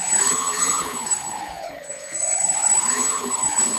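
Electric motor and propeller of a foam RC Cessna 182 model running on the ground, with the whine rising and falling twice as the throttle is opened and eased back. A steady high-pitched whistle runs alongside it.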